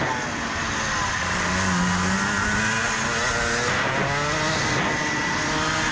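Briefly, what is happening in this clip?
Rotax Max 125cc two-stroke kart engine revving up and down around the track.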